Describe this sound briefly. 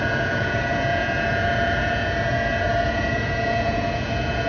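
Steady hum of machine-shop machinery: a low rumble with several constant whining tones.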